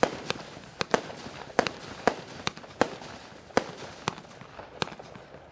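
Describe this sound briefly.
A 238-shot compound fireworks cake firing continuously.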